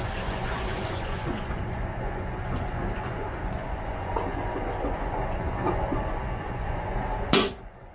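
An Armitage Shanks Melrose wall-hung toilet's flush tails off about two seconds in, leaving water trickling into the bowl as it refills, over the steady rumble of the moving train. Near the end there is one sharp, loud knock as the toilet lid is shut.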